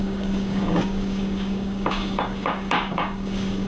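Kitchen knife cutting soft cooked parsnip on a plastic cutting board: short sharp taps of the blade on the board, about four a second, starting about two seconds in, over a steady low hum.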